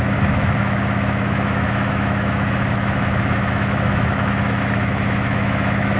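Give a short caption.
Pump motor running steadily under load with a constant low hum, while the well is being cleared of silt. The operator puts its note down, uncertainly, to the pressure it is working against.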